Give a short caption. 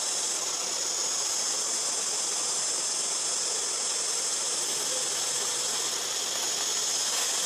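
Forest insect chorus.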